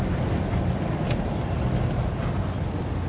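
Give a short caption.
Steady low rumble of background noise.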